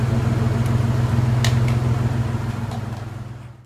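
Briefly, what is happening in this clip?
Steady low hum from the running truck and its circulating water pump, with water running from a hose into a plastic bucket.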